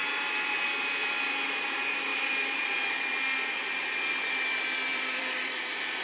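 Red handheld vacuum cleaner running with a steady, high motor whine, its nozzle held against a rabbit's coat to pick up shed fur in place of brushing.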